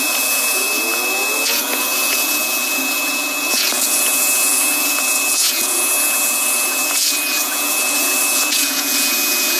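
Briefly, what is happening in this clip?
Household vacuum cleaner fitted with a clear plastic upholstery extractor nozzle, its motor running with a steady high whine as it sucks rinse water out of a wet fabric car seat. About half a dozen short sharp clicks come at irregular moments over the running motor.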